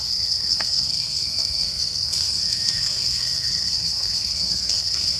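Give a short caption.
A steady, high-pitched chorus of insects, a continuous fast-pulsing buzz. A few faint short chirps come in small groups at intervals.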